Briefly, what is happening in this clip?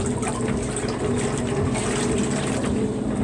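Maytag wringer washer agitating a load of wash: a steady motor hum with water churning and sloshing in the tub.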